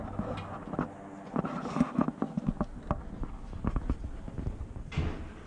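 Footsteps and scattered light knocks and clicks over a faint steady hum, cutting off abruptly near the end.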